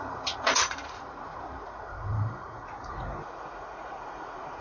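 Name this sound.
coil gun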